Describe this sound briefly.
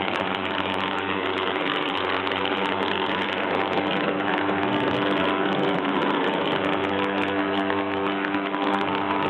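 Small engine running steadily under loud wind rush, in the manner of a paramotor in flight.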